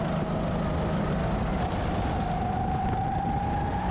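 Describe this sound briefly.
Racing kart's engine running hard on track, its pitch sagging and climbing again as the kart brakes into corners and accelerates out of them.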